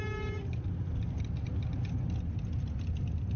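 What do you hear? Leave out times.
Steady low rumble of a moving vehicle, heard from inside.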